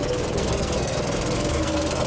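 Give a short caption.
Small boat engine running steadily, with a rumble that rises and falls.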